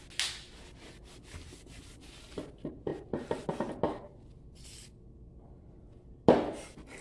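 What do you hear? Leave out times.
Freshly honed engine cylinder being handled and wiped on a workbench: a handful of sharp knocks as the cylinder and tools are set down and moved, with scuffing and rubbing noises in between as a rag works the bore.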